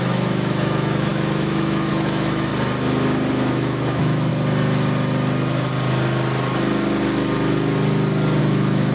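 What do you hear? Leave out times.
Propane engine of a WerkMaster Titan XT concrete floor grinder running steadily as it polishes concrete with 800-grit resin pads.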